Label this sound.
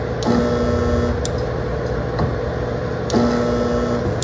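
spot welder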